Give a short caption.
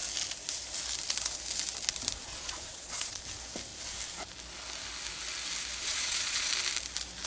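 Chinese eggplant planks frying in hot oil in a stainless steel pan.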